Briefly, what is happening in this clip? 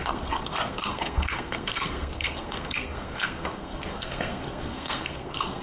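Scattered small clinks and taps of plates, glasses and a spoon on a dining table during a meal eaten by hand, with chewing sounds.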